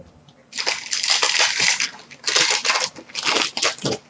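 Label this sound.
card pack wrapper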